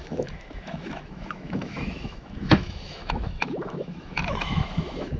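Water sloshing and splashing as a snook is held in the water over the side of a boat, with wind on the microphone and scattered small knocks. One sharp knock a little under three seconds in is the loudest sound.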